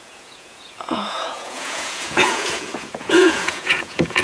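About a second of near silence, then breathing and laughing breaths mixed with a few small sharp clicks and knocks as plastic water-pipe fittings are handled.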